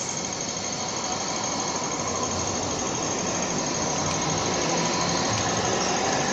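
Hong Kong Light Rail train rolling past close by on street-level track, a steady noise of wheels and running gear that slowly grows louder as the cars go by.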